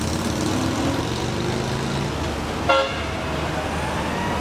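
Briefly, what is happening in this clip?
Emergency-vehicle sirens on approaching fire engines and police cars, slow rising and falling wails over the running engines and road noise.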